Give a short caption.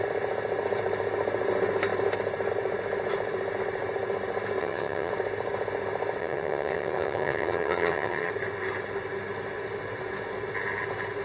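Benchtop drill press running with a steady motor hum as it drills stitch holes through a leather sheath blank.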